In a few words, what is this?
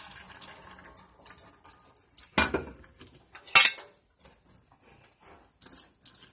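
draining water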